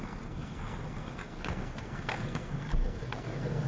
Porto, Praça da Batalha
skaters at Praça da Batalha, porto
Oporto, Portugal, October 2010